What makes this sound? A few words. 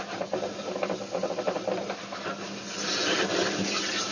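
pressure washer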